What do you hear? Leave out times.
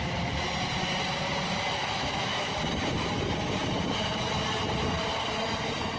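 Class 700 electric multiple unit running at the platform: a steady low rumble from the train with several steady electric whining tones over it.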